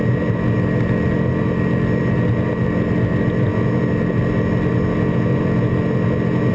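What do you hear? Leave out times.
Seven Marine 557 supercharged 6.2-litre V8 outboard running steadily at high speed, over the rush of water and spray along the hull.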